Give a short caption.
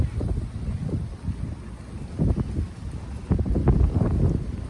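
Wind buffeting a phone microphone.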